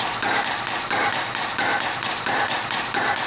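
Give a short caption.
Small model compressed-air hit-and-miss engine running: an even, rapid mechanical clicking and tapping of its valve gear and governor latch.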